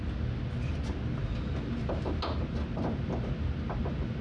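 A few scattered light metallic clicks and taps from hand tools on the car's front suspension as a bolt is worked out, over a low steady hum.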